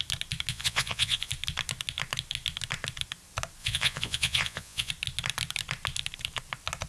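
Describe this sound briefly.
Continuous typing on a gasket-mounted Sangeo60 60% mechanical keyboard with lubed SP-Star Polaris Grey switches, an aluminium plate with plate foam and GMK Laser keycaps: a dense, even stream of key strokes.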